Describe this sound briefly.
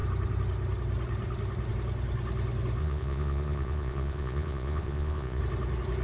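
Small crawler bulldozer's diesel engine running steadily as the dozer pushes soil.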